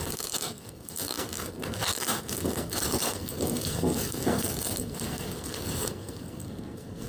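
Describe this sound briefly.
Bubble-wrap and plastic parcel packaging crinkling and tearing as it is cut open with scissors, in bouts of rustling with two short lulls.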